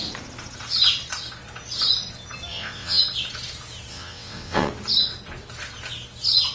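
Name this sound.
chicken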